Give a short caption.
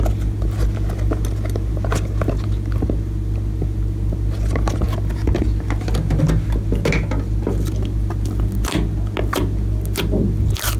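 Glossy slime being squeezed, folded and stretched by hand.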